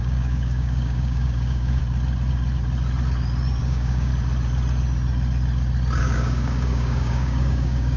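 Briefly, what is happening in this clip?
Off-road 4x4 truck engines running steadily with a deep low drone.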